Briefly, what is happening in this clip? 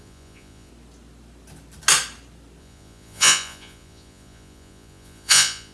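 A kitchen knife chopping through broccoli stems and striking the cutting board.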